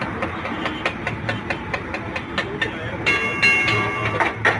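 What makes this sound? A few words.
clicking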